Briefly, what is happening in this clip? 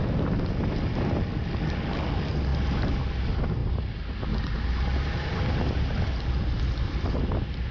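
Snowmobile engine running while riding through deep snow, heavily buffeted by wind on the camera microphone.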